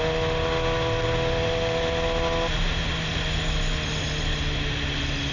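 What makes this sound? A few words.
motorcycle engine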